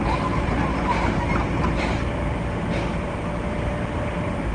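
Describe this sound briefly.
Komatsu PC78US-6 midi excavator's diesel engine running steadily under load, with a steady whine over the low rumble. Late on, the steel tracks clank and knock as the machine travels.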